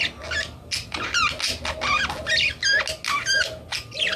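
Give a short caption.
Budgerigar warbling: a quick chatter of short, varied chirps, squeaks and clicks.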